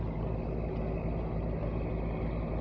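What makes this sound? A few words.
boat engine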